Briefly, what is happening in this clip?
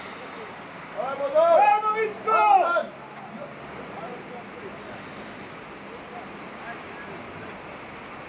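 Players and coaches shouting across an open football pitch.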